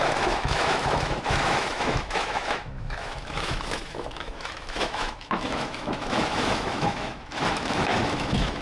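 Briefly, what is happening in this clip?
Black plastic trash bag rustling and crinkling as loose garbage is packed into it and the bag is handled, with irregular crunching from the trash.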